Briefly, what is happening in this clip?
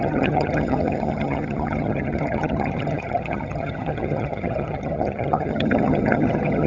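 Underwater recording of a scuba diver's regulator breathing.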